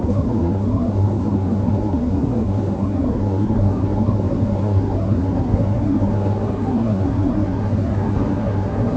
Rue Antoine Deville, Toulouse, France - Drone AIR C 02
air-conditioning, car, street